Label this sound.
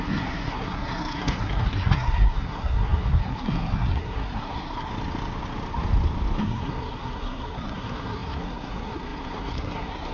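diesel train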